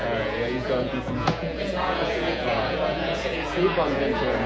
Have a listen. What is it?
Soundscapes > Indoors
people chatting in a bar in the us
accent, american, english, speak, talk, voice